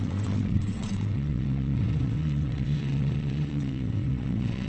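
Boat's outboard motor running steadily with an even hum, with a few light clicks and knocks near the start.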